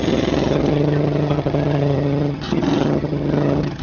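Single-cylinder Suzuki 450 race engine running in the pit garage, its revs dipping briefly about two and a half seconds in and then picking up again, as the bike is tried after its jammed clutch was stripped.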